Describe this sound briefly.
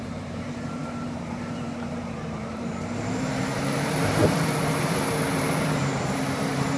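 Toyota Land Cruiser pickup engine pulling up a muddy dirt track.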